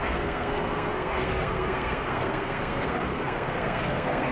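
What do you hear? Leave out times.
Keio 1000 series train under power, heard from inside the passenger car: the Toyo GTO-thyristor VVVF inverter whine, several tones rising slowly together as the train accelerates. Under it runs the train's running noise, with the wheels clicking over rail joints in pairs.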